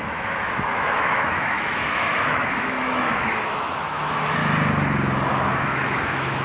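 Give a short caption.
A convoy of cars driving past at speed on a highway, engines and tyres making a steady rush of traffic noise.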